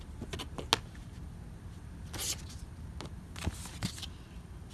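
Cards and paper being handled in a cardboard box: scattered rustles and light clicks, with a sharp click about a second in.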